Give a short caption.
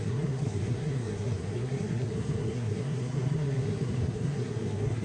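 Jet airliner cabin noise in flight: the steady rush of engines and airflow, with a steady hum running through it.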